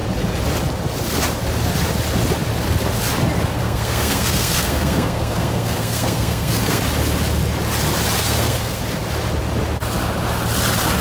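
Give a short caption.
Boat engine running steadily under water rushing and splashing against the hull, with wind buffeting the microphone.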